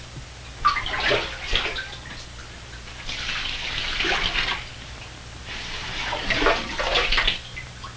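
Rice and water sloshing and splashing in a wok as a wooden-handled ladle stirs and scoops through it, in three spells of a second or so each.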